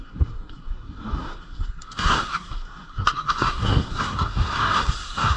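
Crampon footsteps crunching on snow and ice, uneven and irregular, growing busier and louder from about one and a half seconds in.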